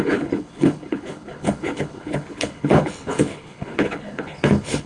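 Kitchen knife mincing garlic and onion on a plastic cutting board: irregular sharp knocks of the blade on the board, about two a second.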